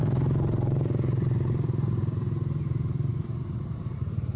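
A small engine, motorcycle-like, running steadily with a fast even pulse; it is a little quieter in the last second or so.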